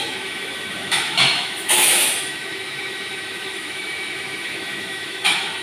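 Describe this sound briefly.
Steady roar of lit gas wok burners in a commercial kitchen, broken by a few sharp clatters.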